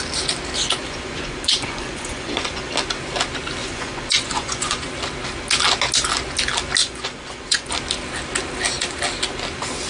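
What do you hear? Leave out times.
Close-miked eating sounds: chewing and wet mouth smacks with irregular sharp clicks while eating spicy instant noodles.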